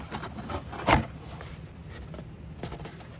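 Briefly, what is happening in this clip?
Handling noise from a cardboard box being turned and moved over carpet: scattered faint rustles and scrapes.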